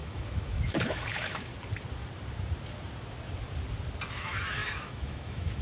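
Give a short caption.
Water splashing and sloshing at the river's edge in a few sharp splashes.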